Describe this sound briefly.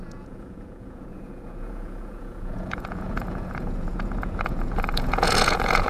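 Van engine and tyre noise heard from inside the cab while driving off a roll-on roll-off ferry down its vehicle deck and loading ramp.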